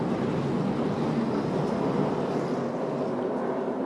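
A pack of NASCAR Craftsman Truck Series race trucks running together, their V8 engines blending into one steady drone.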